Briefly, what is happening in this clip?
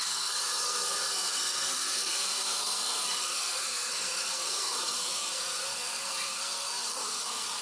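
Blade SR 120 micro RC helicopter hovering.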